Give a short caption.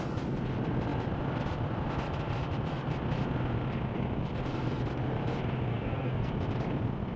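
Honda Monkey 125's single-cylinder engine running at a steady pace under way, with wind noise on the microphone.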